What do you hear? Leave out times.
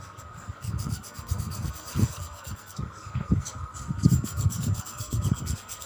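Red coloured pencil rubbing back and forth on paper in quick, irregular strokes as a drawing is coloured in.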